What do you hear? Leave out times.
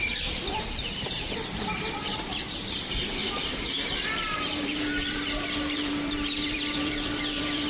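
Outdoor ambience with small birds chirping throughout.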